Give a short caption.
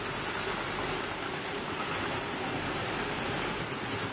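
A Dutch yellow-and-blue double-deck electric passenger train running past.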